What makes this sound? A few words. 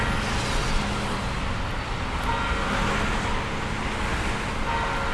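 traffic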